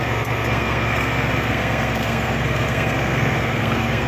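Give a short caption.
Shantui SD16 crawler bulldozer's diesel engine running steadily as the machine pushes brush and soil with its blade.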